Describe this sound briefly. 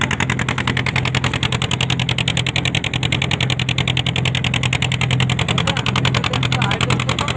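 Boat engine running steadily under way, a fast, even pulsing of engine strokes with a steady low drone.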